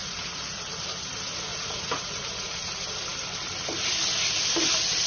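Bell peppers and onion sizzling in hot oil in a frying pan while tomato sauce is stirred in with a wooden spatula. The sizzle grows louder about three and a half seconds in.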